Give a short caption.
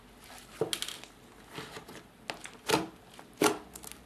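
Clear slime mixed with black eyeshadow and glitter being stretched, poked and pressed by hand, giving sticky popping and crackling clicks.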